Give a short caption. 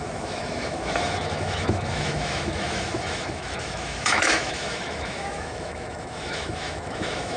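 Clothes iron being slid and pressed along iron-on wood edge banding on a plywood panel edge: low rubbing and handling noise over room tone.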